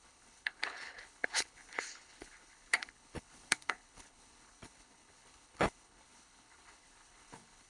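Handling sounds: a run of sharp clicks and taps mixed with brief rustling over the first half, then one soft low thump near the end.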